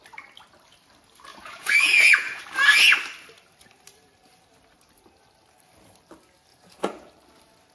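Water sloshing and splashing in a plastic tub of live fish as hands reach in, with two loud, short, high-pitched squeals about two and three seconds in. A sharp knock sounds near the end.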